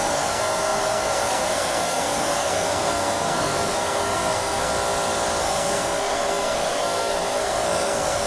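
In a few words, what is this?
pressure washer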